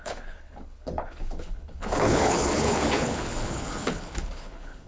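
A boat's overhead sliding roof panel being opened by hand. A few latch clicks come first, then the panel slides back with a rushing rumble from about two seconds in for about two seconds, ending in a knock as it stops.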